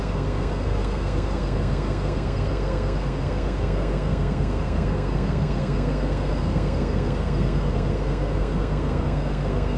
Sound effects > Objects / House appliances
Subject : A portable home dehumidifier OLS12-009-1 by Finether. Date YMD : 2025 06 05 Location : Albi France Indoors. Hardware : Tascam FR-AV2, Two Rode NT5. Left/mic 1 = 2cm away front facing. Right/Mic 2 = 30cm away rear facing. Weather : Processing : Volume adjusted independently. Phase inverted one microphone. You may also want to play around solo-ing one channel, or mixing both into a mono sound.
220v, 50hz-electrisity, Dehumidifier, Finether, FR-AV2, home-appliance, indoors, NT5, OLS12-009-1, Rode, Start-Finish, Tascam, ventilation